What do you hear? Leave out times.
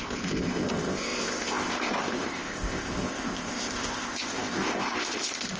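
Wind buffeting the microphone over the wash of the sea against the rocks.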